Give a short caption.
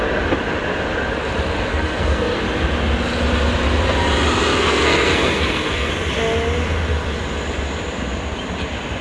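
Steady engine and road noise heard inside a car's cabin on a wet road.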